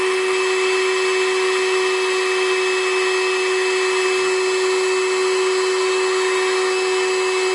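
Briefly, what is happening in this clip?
Electric meat grinder, more than 30 years old, running noisy and steady with a high motor whine while stuffing sausage casing.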